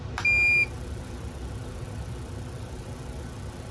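MarCum M3 ice-fishing flasher powering on: a click, then a single steady high-pitched beep lasting about half a second, a little under half a second in.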